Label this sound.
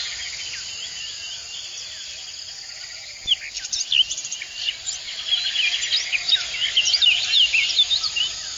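birds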